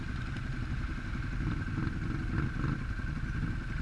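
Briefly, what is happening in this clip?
ATV (quad bike) engines running steadily.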